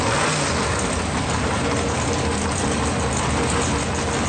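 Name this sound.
car engine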